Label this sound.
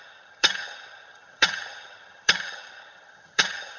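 handgun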